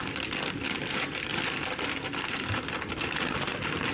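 Brown wrapping paper crinkling and rustling as a package is unfolded by hand, in a dense, irregular crackle.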